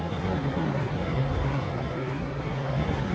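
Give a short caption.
Factory machinery running with a steady hum and a low drone, slowly getting a little louder.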